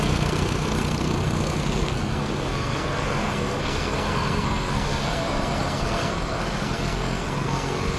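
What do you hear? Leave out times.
Steady engine hum of motor traffic, with one vehicle passing.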